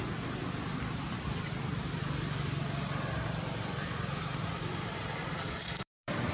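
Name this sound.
background noise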